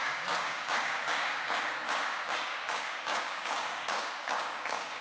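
Spectators clapping in a steady rhythm, about three claps a second over a wash of applause, gradually fading away.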